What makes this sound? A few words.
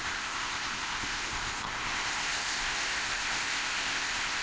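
ambient noise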